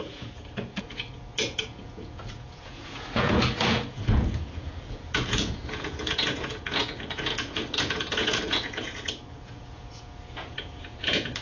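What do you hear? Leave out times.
Irregular clicks, taps and knocks of hand work on a moulded case circuit breaker as its terminal lugs are taken out with an Allen key.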